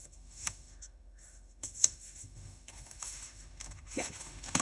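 Sticker sheets and paper being handled: soft rustling with several sharp taps and clicks, the loudest about two seconds in.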